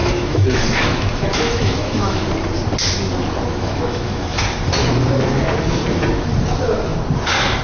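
Handling noise: a few sharp rustles and knocks, the loudest about two and a half seconds in and another just before the end as a handheld microphone is raised, over faint voices in the hall.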